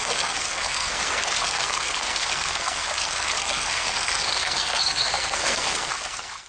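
Shallow river rushing over rocks, a steady faint water noise that fades out and stops near the end.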